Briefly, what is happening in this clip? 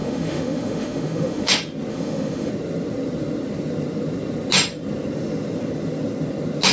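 Hammer striking a blacksmith's butcher chisel held against hot steel in a vise, cutting the tooth line of a forged animal head.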